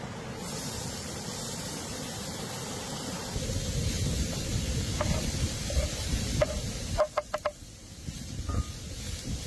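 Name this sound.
knife chopping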